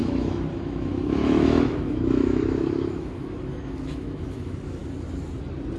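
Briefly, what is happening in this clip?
Tabby cat purring steadily as it is stroked: a low, rapidly pulsing rumble.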